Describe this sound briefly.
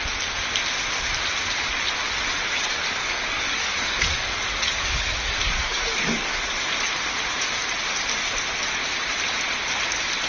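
Steady rain falling, a dense even hiss, with a few low rumbles now and then.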